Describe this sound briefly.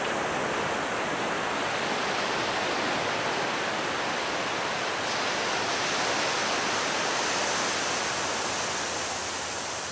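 Ocean surf washing onto a beach, a continuous rush of waves that swells and eases.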